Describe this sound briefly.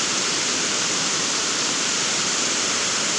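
Water pouring over a small weir, a steady rushing noise of the falling water, with a few brief faint clicks over it.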